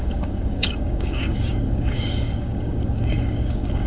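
Clicks and a short scrape of a small plastic syrup cup being handled, over a steady low rumble inside a car cabin.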